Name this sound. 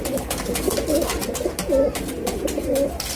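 pigeon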